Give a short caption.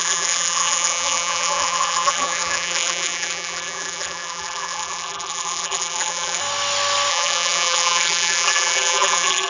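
EXI 450 SE electric RC helicopter (a T-Rex 450 clone) hovering.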